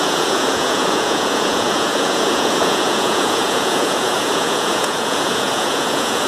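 Steady rushing of a river flowing below a railway bridge, an even noise that does not change.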